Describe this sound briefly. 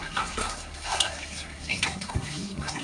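Kitchen tap running into a stainless steel sink that holds standing water, with splashing as lettuce leaves are swished and rinsed under the stream.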